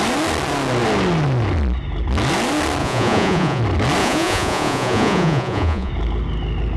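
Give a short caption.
BMW M5 F10's twin-turbo V8 through an Akrapovic exhaust.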